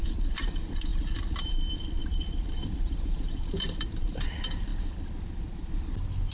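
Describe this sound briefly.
Boat motor running steadily at trolling speed, a low hum under the whole stretch.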